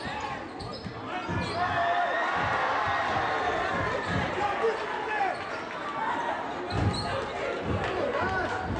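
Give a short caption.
A basketball dribbled on a gym's hardwood floor, its bounces thudding repeatedly, over a steady babble of spectators' and players' voices echoing in a large gym.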